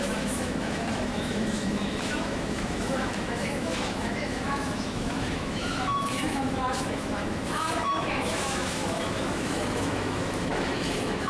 Grocery store.
Recorded with Zoom H4n
Nova Gorica, Slovenia